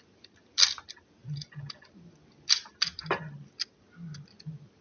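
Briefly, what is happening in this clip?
Small sharp clicks and knocks of a metal screwdriver and fingers handling a plastic toy train chassis.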